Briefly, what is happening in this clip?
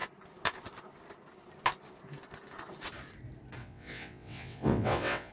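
Plastic-wrapped hard sunglasses case being unwrapped and handled.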